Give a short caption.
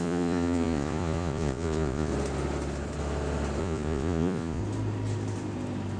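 Bus engine running under way, heard from inside the passenger saloon, a steady humming note over low rumble.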